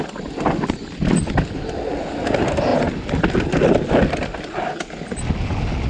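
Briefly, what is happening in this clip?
Electric mountain bike, a Specialized Turbo Levo, descending a rough trail: tyres on dirt and rock, with the frame and chain rattling in a dense, irregular clatter over bumps and steps.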